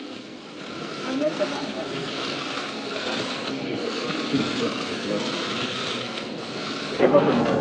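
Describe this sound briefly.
Rapid clicking of many camera shutters over the murmur of a crowded room.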